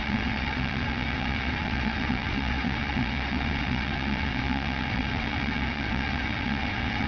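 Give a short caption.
CNC router spindle running steadily while drilling holes in a copper-clad circuit board blank: a constant machine hum with several steady tones and a faint flutter in its low tone.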